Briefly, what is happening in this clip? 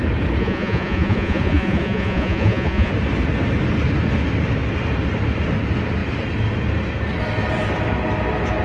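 Freight cars of a Norfolk Southern mixed freight train rolling past close by, a loud steady rumble of wheels on rail.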